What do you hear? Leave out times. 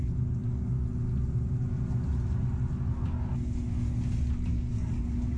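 A self-service dog wash station's spray hose and pump run with a steady hum.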